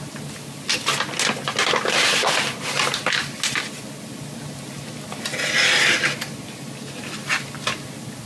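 Sharp knife cutting skin-on salmon fillets into portions on a cutting board: a quick run of clicks and taps as the blade goes through the skin to the board, then a short scraping swish about five and a half seconds in and a few light ticks near the end.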